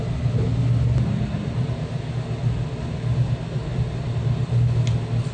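A steady low rumble that runs without a break, with a single light click about four and a half seconds in.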